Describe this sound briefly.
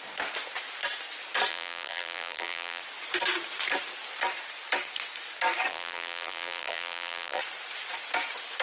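Machete blade chopping into bamboo poles, trimming and pointing the ends of bamboo stakes.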